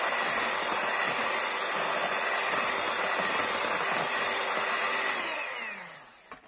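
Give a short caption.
Electric hand mixer running steadily, its beaters whisking thin crepe batter in a bowl.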